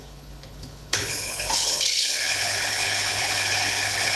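Electric coffee grinder switching on about a second in and grinding beans into a portafilter: a steady motor whine over grinding noise that stops suddenly at the end.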